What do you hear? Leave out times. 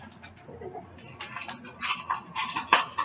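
Foil blind-bag wrapper being handled, crinkling and rustling in short irregular bursts.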